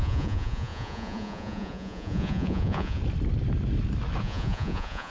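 Wind buffeting the action camera's microphone during a mountain-bike ride: a loud, uneven low rush that dips briefly about two seconds in, with a few sharp clicks and knocks from the bike in the middle, easing off near the end.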